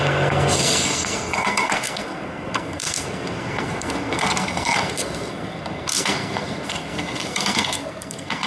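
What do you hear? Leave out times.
Small Phillips screwdriver undoing the screws of a graphics card's metal backplate: irregular light clicks and ticks of the tip in the screw heads and of loose screws and the tool against the metal.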